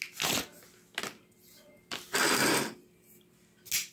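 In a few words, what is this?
plastic bag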